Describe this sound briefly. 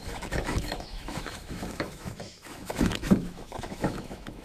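Steel security cable and padlock being handled against a rooftop tent's metal mounting bracket: irregular clinks, rattles and rustling.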